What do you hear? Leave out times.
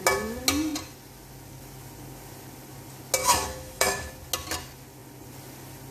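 Metal slotted turner scraping and knocking against an aluminium wok as chopped onion, garlic and herbs are stir-fried, with frying sizzle underneath.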